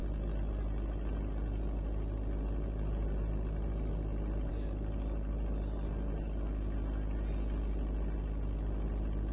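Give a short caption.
A motorboat's engine running steadily with a deep drone, over the rush of water along the hull.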